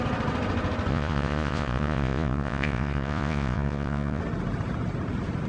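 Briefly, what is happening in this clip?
Steady low rumble of engines and road traffic.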